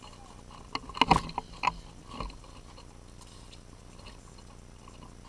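Footsteps crunching through crusty snow and dry brush: a cluster of crunches about half a second in and one more shortly after.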